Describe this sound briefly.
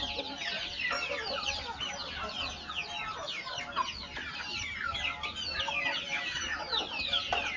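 A flock of chicks peeping continuously in short, high, falling chirps, with hens clucking now and then, as they feed.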